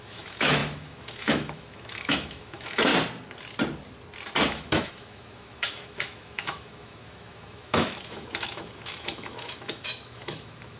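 Hand ratchet clicking in short, uneven strokes as bolts at the bottom of a motorcycle front fork leg are run in.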